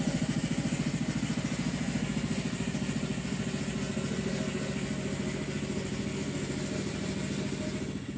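Tabby cat purring, a steady, rapid low rumble. A single faint click sounds near the end.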